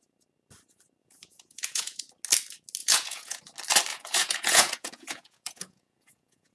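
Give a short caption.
Upper Deck hockey trading cards handled and slid against one another as a pack's cards are flipped through: scattered light taps and clicks.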